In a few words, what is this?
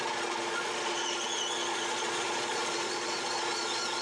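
lathe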